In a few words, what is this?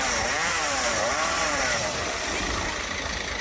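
chainsaw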